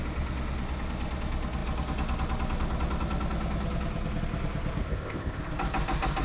Beside the road, Heavy motorcycle lover, Traffic sound
Binaural recordings, Sony PCM D100+ Soundman OKM II
Dahu Township, 中原路6-6號, 24 September 2017